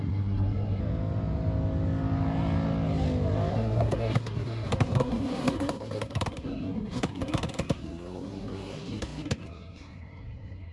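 Car engine revving hard at high rpm as a sedan drifts and spins its tyres in smoke, its pitch rising and falling. From about four seconds in, a string of sharp pops and cracks cuts through, and the engine fades near the end.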